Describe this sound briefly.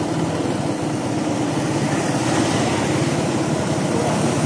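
Motorcycle engine running steadily while riding through shallow floodwater.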